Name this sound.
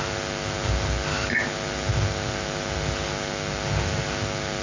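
electrical hum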